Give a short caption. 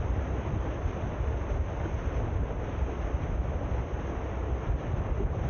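Fairline Targa 38 motor cruiser underway at speed: steady wind buffeting the microphone over the rush of water from its hull and wake, a constant low rumble with no change.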